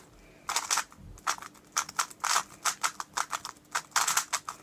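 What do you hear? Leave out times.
A 3x3 speedcube being turned fast: rapid plastic clicking and clattering of the layers in dense runs.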